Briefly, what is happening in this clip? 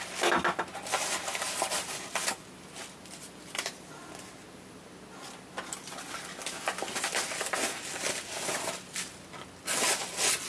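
A padded paper mailing envelope being slit open with a knife and unpacked.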